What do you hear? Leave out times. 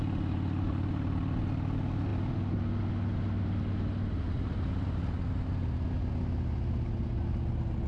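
Harley-Davidson V-twin motorcycle engine running steadily while riding, with wind noise over it; the engine note rises and falls a little as the speed changes.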